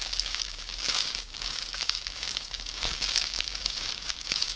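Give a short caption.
A crinkly KitKat-branded bag being squeezed and handled close to a microphone, making a dense crackling crinkle full of tiny sharp ticks.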